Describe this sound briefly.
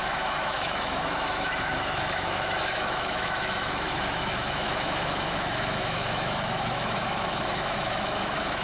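Eurocopter AS365 Dauphin helicopter hovering just above the ground: loud, steady rotor and turbine noise with the humming whine of its fenestron ducted tail rotor.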